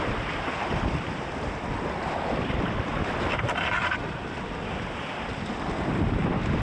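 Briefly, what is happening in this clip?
Whitewater rapids rushing, with wind buffeting the microphone.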